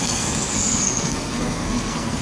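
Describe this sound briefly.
Stationary diesel multiple unit at the platform.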